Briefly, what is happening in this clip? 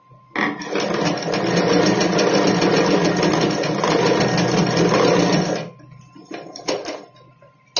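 Sewing machine stitching a patch onto fabric in long runs.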